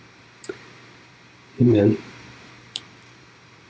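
Two short, sharp clicks, the first about half a second in and the second about three seconds in, around a single man's spoken "Amen" near the middle; between them there is near silence.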